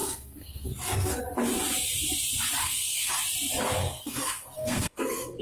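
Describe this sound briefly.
Wooden spatula scraping and turning wheat flour as it dry-roasts in a nonstick kadai.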